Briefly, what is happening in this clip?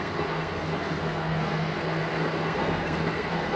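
Kintetsu 1420 series electric train running at speed, heard from inside the car: a steady rumble of wheels and running gear with a constant whine over it.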